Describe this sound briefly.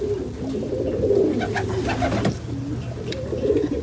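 Lebanon pigeon cock cooing on the nest: a low, wavering coo that keeps going.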